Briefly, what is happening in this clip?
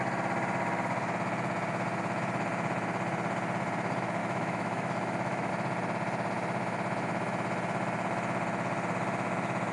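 Rice mill (YMM 20 huller with grain elevator) running steadily under load, driven by a Yanmar TF300 single-cylinder diesel engine, the engine's note mixed with the rush of the milling machinery.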